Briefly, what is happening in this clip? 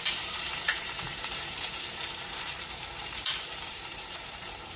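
Beaten egg and tomato slices frying in butter in a stainless steel skillet, a steady sizzle that slowly dies down.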